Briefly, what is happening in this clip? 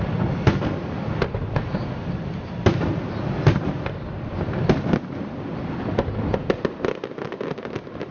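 Fireworks display.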